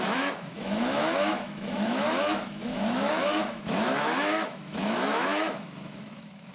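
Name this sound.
model engine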